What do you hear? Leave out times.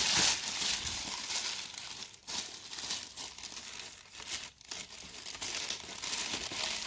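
Thin plastic shipping bag crinkling and rustling as hands pull at it and cut it open at the knotted top, with a couple of short pauses in the handling.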